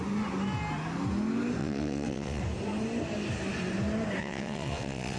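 Drift car engine revving hard, its pitch climbing and dropping again and again.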